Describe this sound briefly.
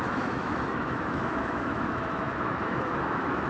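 Steady outdoor noise of wind and shallow sea water around a wading angler.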